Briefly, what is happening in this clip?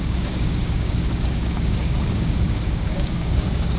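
Fishing boat's engine running steadily, a constant low drone, with a few faint knocks on deck.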